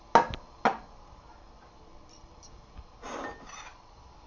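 Kitchenware being handled: two sharp knocks about half a second apart, then a short rustle and a faint click.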